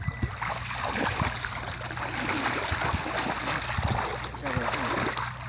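Muddy water sloshing and splashing as a bamboo push net is shoved through shallow water by a man wading, with irregular splashes over a continuous swish.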